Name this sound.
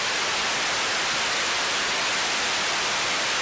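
television static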